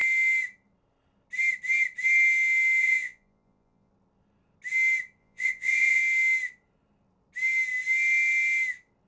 Sound effects > Objects / House appliances
WHSTMech-Blue Snowball Microphone, CU Whistle, Metropolitian, Blow Nicholas Judy TDC
A metropolitian whistle blowing.